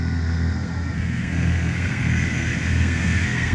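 Dive boat's engine running steadily under way, a low hum, with the hiss of water rushing and spraying along the hull.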